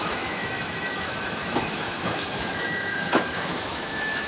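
Car assembly-line machinery running: a steady factory hum with a faint high machine whine, and two sharp metal clanks, a light one about two seconds in and a louder one about a second later.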